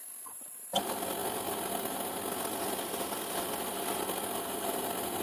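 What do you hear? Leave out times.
A few clicks and knocks as a cutter is fitted in the milling machine's drill chuck.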